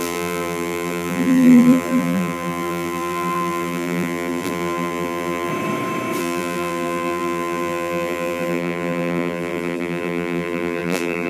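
Automatic tunnel car wash running: a steady machine hum with spraying water as hanging cloth curtains sweep over a foam-covered car. A brief louder burst about one and a half seconds in.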